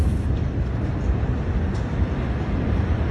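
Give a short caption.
Steady low rumble in a phone recording just after the Beirut port explosion, with no distinct bangs.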